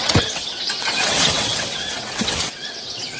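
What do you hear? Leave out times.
Birds chirping over a run of sharp knocks and clicks.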